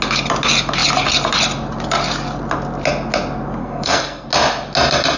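Metal spoon scraping and clinking against a stainless steel saucepan while stirring mashed potatoes, with a quick run of sharp, loud clinks near the end.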